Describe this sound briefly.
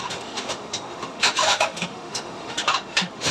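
Metal spoon clattering and scraping against a frying pan of brewing tea, in irregular bursts over a steady low hum.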